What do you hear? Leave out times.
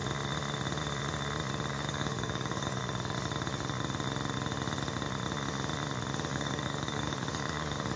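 Raptor 50 RC helicopter's .50-size two-stroke glow engine idling steadily on the ground, with a steady high whine running alongside.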